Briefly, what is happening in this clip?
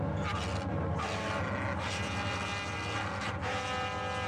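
Pipes of a fire-breathing calliope art car sounding held, horn-like chords played from a keytar, over a steady low rumble.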